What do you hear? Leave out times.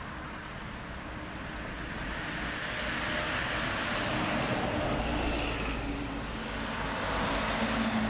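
Road traffic passing on a multi-lane road.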